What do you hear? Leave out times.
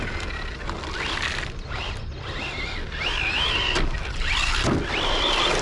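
Electric 1/8-scale RC rally car driving on dirt: its electric motor whines up and down with the throttle over a low rumble of tyres on loose ground. A few sharp knocks come through.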